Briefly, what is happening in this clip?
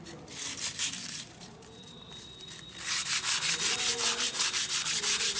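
Sandpaper rubbed by hand over a dried, raised texture-plaster relief on a wall, in rapid back-and-forth strokes. After a few light scrapes, the sanding runs in three long bouts.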